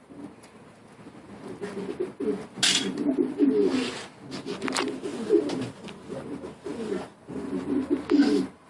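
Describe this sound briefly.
Domestic pigeons cooing over and over, several birds overlapping in low, wavering calls, with a few short sharp noises among them.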